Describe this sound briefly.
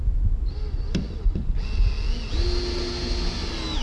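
Cordless drill driving screws into pallet wood.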